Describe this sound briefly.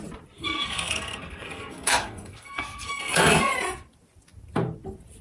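Sandblast cabinet door latch and door clunking as the door is unlatched and opened and rusty sheet-steel toy truck parts are set on the metal grate inside.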